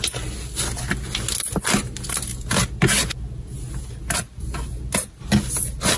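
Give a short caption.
Hands squeezing, kneading and stretching a cloud dough slime, giving irregular soft crackles and tearing sounds.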